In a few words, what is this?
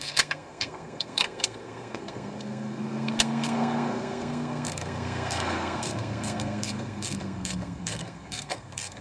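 hand tools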